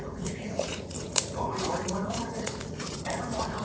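Slime squeezed and kneaded between the hands, making quiet sticky clicks and pops, with one sharper pop about one and a half seconds in.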